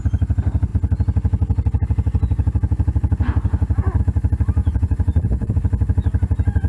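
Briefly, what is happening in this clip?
Yamaha four-wheeler (ATV) engine idling steadily.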